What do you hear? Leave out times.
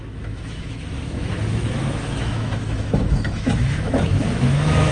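Toyota 4Runner's 4.0-litre V6 running at low revs while crawling over rocks.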